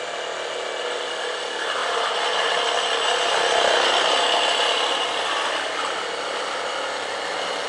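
HILTI 22-volt cordless reciprocating saw in regular (non-orbital) stroke cutting through 2.5-inch galvanized steel pipe at full speed. It grows louder in the middle of the cut and stops near the end as the blade breaks through, followed by a brief knock.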